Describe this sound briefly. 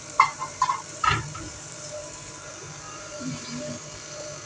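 Boiled chana dal tipped into frying masala in a nonstick karahi.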